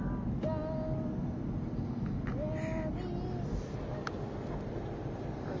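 Steady low road and engine rumble inside a moving car's cabin, with a few short held voice tones over it.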